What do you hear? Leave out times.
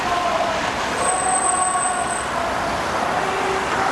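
Convoy of loudspeaker vans and trucks driving past: steady engine and tyre noise.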